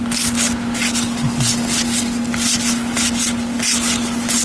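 1992 Topps cardboard baseball cards being slid off a hand-held stack one after another: a quick, irregular series of short papery swipes, about two a second. A steady low hum sits underneath.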